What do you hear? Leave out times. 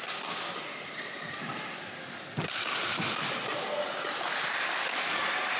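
Badminton rally.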